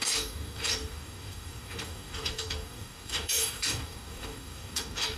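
Hand-forged iron rack pieces clinking against each other and the grate as they are slid into place over a fireplace fire: about a dozen irregular sharp metal clinks with a brief ring.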